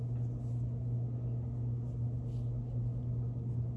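A steady low hum throughout, with a few faint soft rustles as hands handle a knitted sock.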